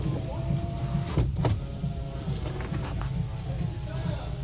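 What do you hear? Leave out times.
Car heater/air-conditioning blower fan running.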